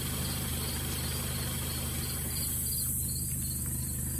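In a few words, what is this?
insect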